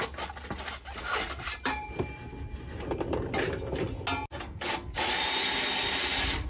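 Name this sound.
power tool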